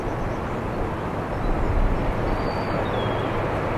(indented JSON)
{
  "title": "underneath prison on Portland, Dorset, UK - half way up steep climb to top of Portland",
  "date": "2013-06-08 12:09:00",
  "latitude": "50.55",
  "longitude": "-2.42",
  "altitude": "74",
  "timezone": "Europe/London"
}